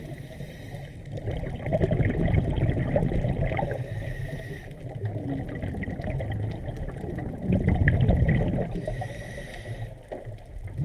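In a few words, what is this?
water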